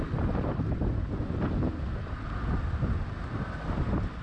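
Wind buffeting the camera's microphone over the steady running of a Yamaha XTZ 250 motorcycle's single-cylinder engine while riding.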